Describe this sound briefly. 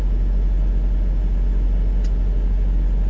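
Vehicle engine idling, heard from inside the parked cab: a steady low rumble.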